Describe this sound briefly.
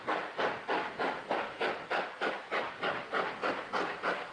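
GWR Hall class 4-6-0 steam locomotive No. 4953 'Pitchford Hall' working steadily under steam.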